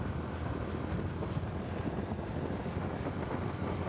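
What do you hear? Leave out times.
Motorcycle on the move, heard from the rider's seat: a steady mix of engine and road noise.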